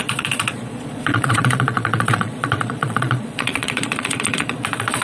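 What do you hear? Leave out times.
Fast, continuous typing on a Yeyian Spark mechanical keyboard with linear Otemu Red switches lubricated with low-viscosity silicone.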